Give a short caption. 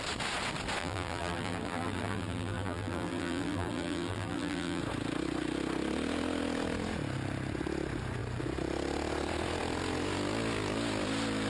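Single-cylinder dirt bike engine at racing speed.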